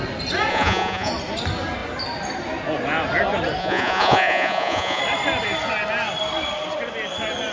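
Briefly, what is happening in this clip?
Basketball dribbled and bouncing on a hardwood gym floor during play, under a constant hubbub of spectators' voices in a large hall.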